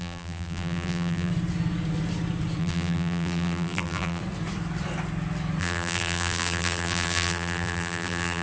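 Transformer-type soldering gun humming steadily while a solder joint is made, cutting off suddenly about five and a half seconds in. After that comes a hissy rustle with a lower hum as the box is handled.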